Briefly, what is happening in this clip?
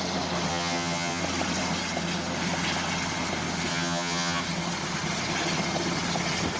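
Large firefighting helicopter hovering low, its rotor and turbine engines running steadily and loud while its underslung bucket fills with water.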